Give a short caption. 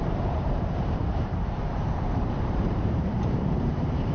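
Steady low rumble of a car driving along a city street: road and tyre noise with traffic around it.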